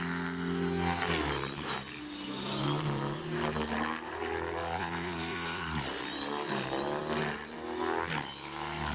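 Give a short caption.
Electric Align T-Rex 600E RC helicopter in flight: a steady hum of rotor and motor with a whine above it, swelling and fading as it passes.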